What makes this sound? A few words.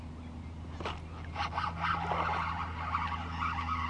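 fishing reel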